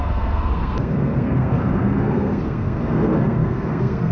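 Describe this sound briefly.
City street ambience: steady traffic noise with passing cars and indistinct voices of people nearby.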